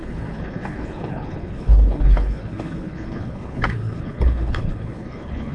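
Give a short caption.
Inside a Land Rover Discovery's cabin creeping over a rocky track: the diesel engine runs low and steady.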